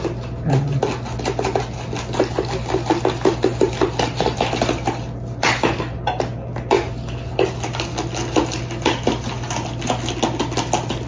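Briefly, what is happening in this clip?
Plastic spice shaker of garlic powder being shaken over raw chicken breasts.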